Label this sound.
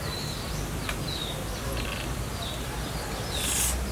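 outdoor ambience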